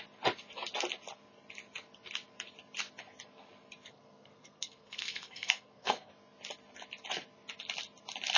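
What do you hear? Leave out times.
A foil trading-card pack wrapper crinkling in the hands as it is opened, with cards being handled. Irregular crackling with denser bursts.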